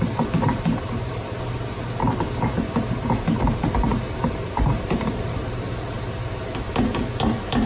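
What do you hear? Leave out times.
Stick blender running in short bursts in a small plastic cup of cold process soap batter.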